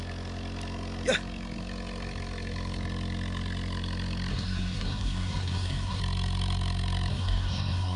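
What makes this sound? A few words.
car engine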